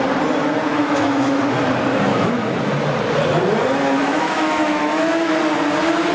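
Speedway sidecar racing outfit's engine running hard on a dirt oval. Its pitch drops about two and a half seconds in, then climbs again and holds high.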